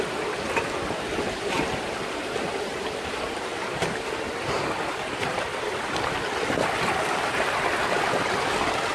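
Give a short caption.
Muddy floodwater running steadily over loose stones and mud in a small stream channel, with a few sharp clicks and knocks scattered through it.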